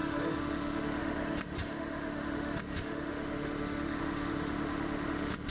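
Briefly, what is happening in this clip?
Ridgid cordless narrow-crown stapler firing crown staples through the turf edge into a wooden edging board.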